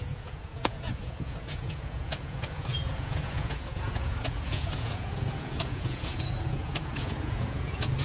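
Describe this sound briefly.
Cleaver chopping the husk off young green coconuts.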